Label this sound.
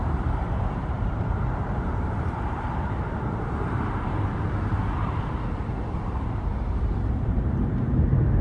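jet airliner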